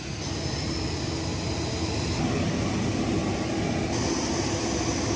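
Steady jet aircraft engine noise: a continuous rumble with a faint high whine that shifts a couple of times.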